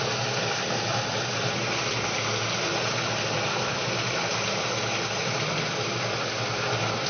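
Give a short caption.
Steady running hum of the pumps in a sump pit, mixed with rushing water noise, even in level throughout.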